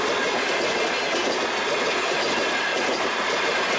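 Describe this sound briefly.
Passenger coaches rolling past at speed: a steady rumble of steel wheels on the rails.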